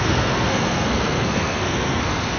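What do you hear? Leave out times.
Ocean surf breaking and washing over rocks: a steady rush of white water that swells and eases.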